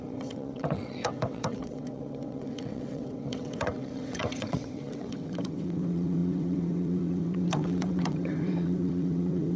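Steady hum of a small electric motor, changing and growing louder about five and a half seconds in, with scattered sharp clicks and taps during the first half.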